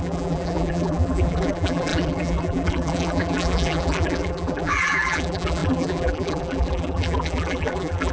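Water rushing and splashing along a moving boat's hull over a steady low rumble, with a gull calling once about four and a half seconds in.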